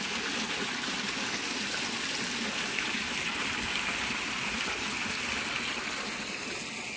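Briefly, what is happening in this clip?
Water spilling and trickling down the stone ledges of a small artificial rock waterfall into its basin.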